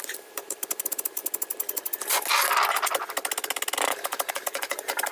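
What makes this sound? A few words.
leather edge tool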